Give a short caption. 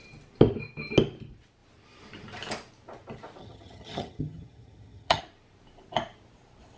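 Metal knocks and clinks as a Ninebot Mini Pro hub motor is put back together.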